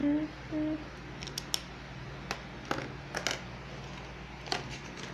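Sharp plastic clicks and taps, about seven over three seconds, as felt-tip markers are put down, capped and handled in their plastic tray. A woman hums a couple of short notes at the start.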